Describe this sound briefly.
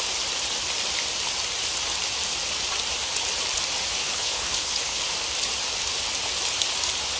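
Steady rain falling on a hard surface: a constant hiss with scattered fine drop ticks.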